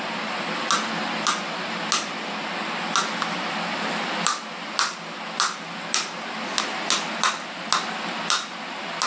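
A bulldog's teeth snapping shut as it bites at a rubber toy, a run of sharp clicks coming unevenly about every half second over a steady hiss. The clicks stop suddenly near the end.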